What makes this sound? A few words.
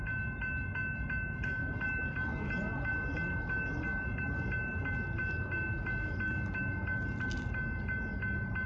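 crossing bell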